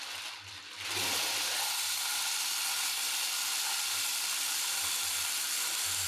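Electric chopper grinding whole almonds: a steady whirring, grinding motor noise that grows a little louder and settles to an even level about half a second in.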